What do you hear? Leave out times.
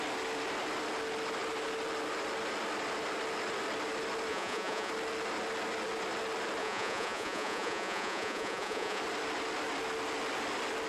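Steady, loud running noise of a tug underway at sea: engine and machinery drone mixed with rushing water.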